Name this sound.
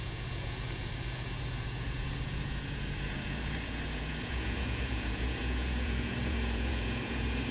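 airboat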